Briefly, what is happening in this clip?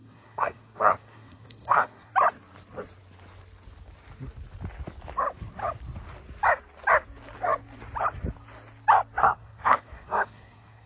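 Young hanging tree cowdog pup barking at cattle: about sixteen short, sharp barks, mostly in quick pairs, coming in spells with pauses between them.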